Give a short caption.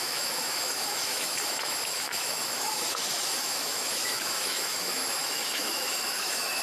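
Insects calling in a steady high-pitched drone, with scattered sharp clicks and small rustles over it.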